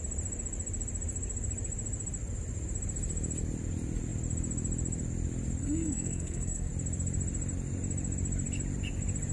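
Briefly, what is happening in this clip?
Outdoor ambience: a steady high insect drone over a low wind rumble on the microphone.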